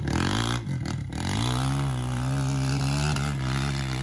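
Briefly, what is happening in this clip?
ATV engine running under changing throttle, its pitch rising and falling again and again as the quad speeds up and slows down.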